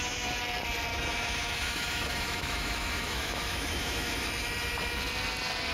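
Twin small electric motors and propellers of a Silverlit X-Twin Turbo-Fury RC plane buzzing steadily in flight, the pitch drifting slightly as the plane moves about.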